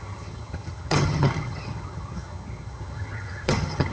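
Aerial firework shells bursting with sharp booms: two bangs close together about a second in, then two more near the end.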